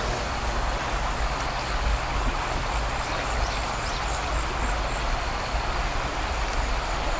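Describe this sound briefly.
Countryside ambience: a steady background hiss with a low rumble beneath it, and faint high-pitched chirping running through it.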